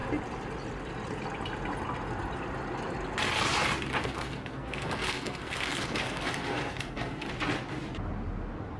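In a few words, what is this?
faucet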